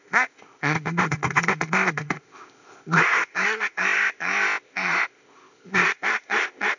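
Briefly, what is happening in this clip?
Duck call blown in mallard-style runs of quacks, some long strings and some short, fast chattering bursts.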